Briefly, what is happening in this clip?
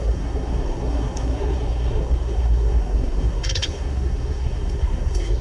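Steady low rumble of street traffic below.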